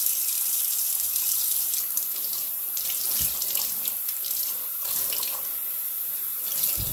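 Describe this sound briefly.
Kitchen faucet running steadily into a stainless steel sink as green bell peppers are rinsed under the stream, starting after a brief silence. A few dull thumps come through the running water.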